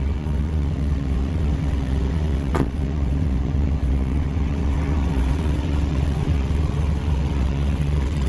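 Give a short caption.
Small diesel engine of a semi truck's auxiliary power unit (APU) running steadily, a loud, even low throb with a hum above it, keeping the sleeper cab cooled or heated without idling the truck's main engine.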